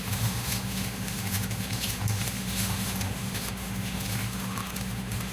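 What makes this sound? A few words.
tap water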